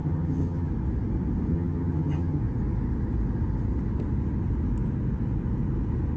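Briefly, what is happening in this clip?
Steady jet airliner cabin noise from a seat by the wing of a Boeing 737: a loud, constant rumble of engines and airflow.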